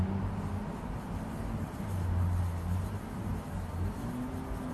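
Pencil scratching on paper as an eye is drawn, with a low hum that comes and goes underneath.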